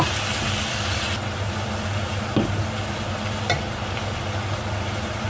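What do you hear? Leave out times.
Cabbage, onion, carrot and sundae sizzling in a frying pan while being stirred with a wooden spoon, with scattered sharp clicks of the spoon against the pan.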